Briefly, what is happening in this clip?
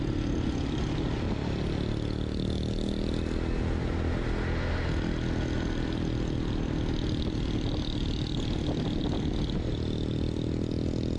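Motorbike engine running at road speed close to the microphone, its pitch rising and falling as the throttle changes, over a steady low rumble.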